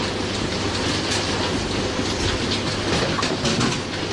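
Bowling pinsetter running through its cycle: steady machine running noise, with a run of clattering knocks about three seconds in.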